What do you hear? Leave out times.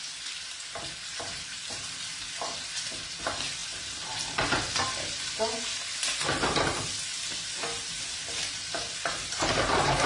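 Diced guanciale sizzling in a stainless steel frying pan as its fat renders out, stirred and scraped with a wooden spoon.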